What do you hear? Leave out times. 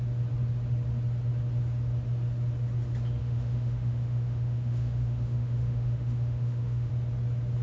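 A steady low machine hum with a faint hiss.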